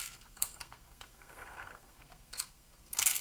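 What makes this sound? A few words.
LEGO model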